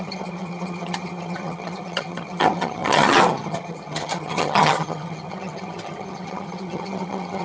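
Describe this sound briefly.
Galley cooking sounds: a run of quick clicks and taps as eggs are handled and worked in a dish.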